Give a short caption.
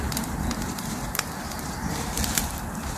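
Wood campfire crackling faintly.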